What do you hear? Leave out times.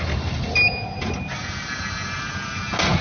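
A vending machine's product lift and shelf conveyor at work: a small motor whirring while a milk carton is pushed along the shelf onto the lift.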